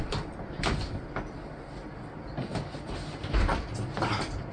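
A few scattered knocks and clunks of someone moving about and handling things out of sight, fetching a toolkit.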